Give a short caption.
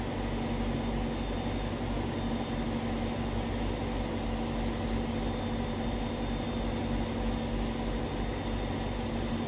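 Diesel engine idling steadily: an unbroken low rumble with a constant hum.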